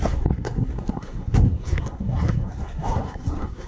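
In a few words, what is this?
footsteps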